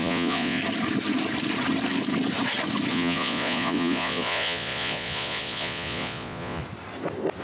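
Kitchen tap water running onto green sansho berries in a stainless mesh strainer as they are rubbed and rinsed by hand, heard played in reverse. The water cuts off suddenly about six and a half seconds in.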